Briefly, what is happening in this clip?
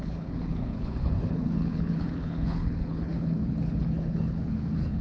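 Boat engine running steadily with a low, even hum, under wind buffeting the microphone and water around the hull.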